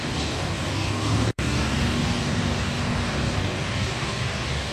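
Steady background hum and hiss, with an instant's cutout about a second in.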